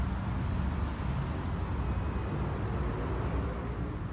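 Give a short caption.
Steady road traffic noise: the continuous rumble of passing cars and other vehicles.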